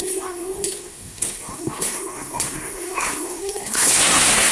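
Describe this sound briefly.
Panipuri puris frying in hot oil in an iron kadai, sizzling, with a few light ticks of a slotted spoon against the pan.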